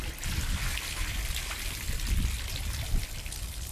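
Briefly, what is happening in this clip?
Water sloshing and trickling at a harbour edge thick with dead fish, over a heavy low rumble, with faint indistinct voices.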